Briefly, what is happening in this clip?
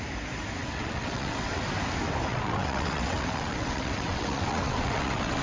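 Street traffic: a road vehicle passes close by.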